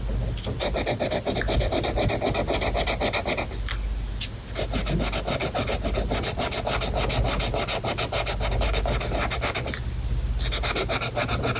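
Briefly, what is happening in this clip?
Colored pencil shading on sketchbook paper: spells of quick back-and-forth scratchy strokes broken by short pauses.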